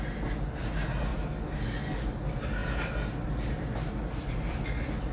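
Sneakers tapping and scuffing on a foam exercise mat in quick, uneven steps while jogging in place, over a steady low hum.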